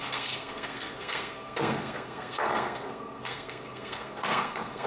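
Rummaging through a wooden box: a series of short knocks and rustles as objects and papers are handled, the loudest about two, two and a half and four and a half seconds in.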